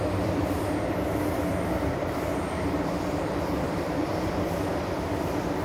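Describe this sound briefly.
Inside an MTR M-Train electric metro carriage under way: steady wheel-and-rail running noise with a constant hum.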